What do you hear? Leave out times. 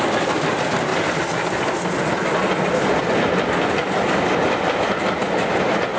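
Two steam locomotives, BR Standard Class 8 No. 71000 Duke of Gloucester and Ivatt Class 2 No. 46443, double-heading a passenger train past, with the coaches' wheels clattering over the rail joints.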